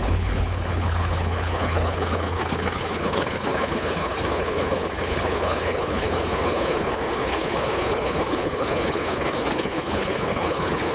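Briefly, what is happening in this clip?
VIA Rail passenger train passing.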